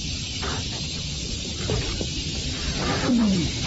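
Steady high hiss of outdoor ambience with a few faint knocks from a person moving on a wooden deck, then about three seconds in a short falling grunt from a man as he sits down.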